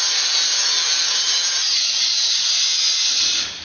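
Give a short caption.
Angle grinder cutting metal.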